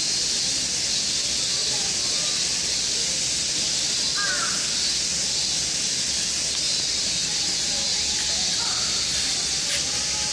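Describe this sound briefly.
Steady high-pitched hiss of outdoor ambience.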